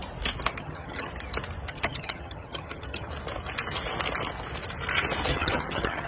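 Plastic packaging and cardboard rustling and crinkling as a box of seat covers is unpacked by hand, with scattered small clicks; the rustling gets louder about two-thirds of the way through.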